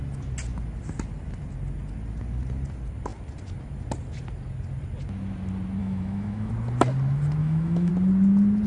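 Tennis balls struck by rackets in a rally: sharp pops a second or more apart, the loudest about six and a half seconds in. Under them runs a vehicle engine that rises in pitch over the last few seconds.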